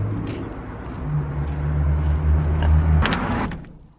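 Car engine running with a steady low hum that rises and grows louder about a second in. A short rattling rustle follows a little after three seconds, and the sound cuts off just before the end.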